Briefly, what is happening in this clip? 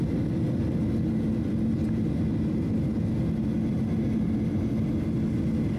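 Jet airliner cabin noise on approach to land, heard from a window seat beside the engine: a steady deep rumble of engines and airflow with a low hum running through it.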